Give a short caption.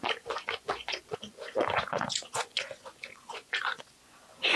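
Chewing a mouthful of lettuce wrap filled with spicy stir-fried pork gopchang: crisp leaf crunching and wet chewing in quick, irregular bites.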